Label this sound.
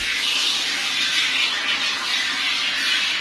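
aerosol spray can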